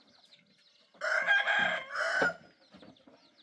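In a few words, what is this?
rooster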